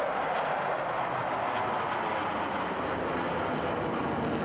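Jet engines of a formation of nine fighter jets flying over: a loud, steady rushing noise from the Su-27s and MiG-29s of the combined Swifts and Russian Knights display teams.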